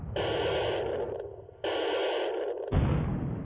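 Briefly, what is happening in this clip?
Film battle soundtrack with gunfire, cut abruptly between clips in a montage.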